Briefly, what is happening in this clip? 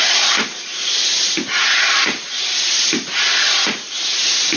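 Floor-standing hand air pump inflating a balloon.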